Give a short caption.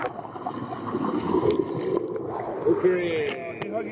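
Muffled underwater sound of a person plunging into a swimming pool, heard through a submerged camera: bubbling and gurgling water with scattered sharp clicks.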